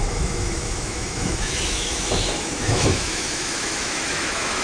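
GT4 tram running on rails, heard from on board: a steady rumble with a hissing stretch lasting about a second and a half, starting around one and a half seconds in, and a knock about three seconds in.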